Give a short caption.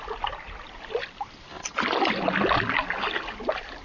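Canoe being paddled.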